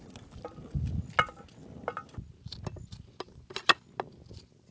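Small knife cutting through a crisp red bell pepper held in the hand, giving soft crunching cuts, with irregular sharp clicks that are loudest about one and three and a half seconds in. The activity tapers off in the last second or so.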